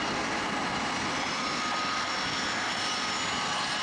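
Bombardier CRJ-200ER's two rear-mounted turbofan jet engines running loud and steady on the takeoff run, a rushing roar with a high whine over it.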